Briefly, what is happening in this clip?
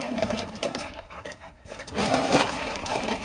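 Long-haired German Shepherd grumbling in long, drawn-out vocal bouts, as if arguing.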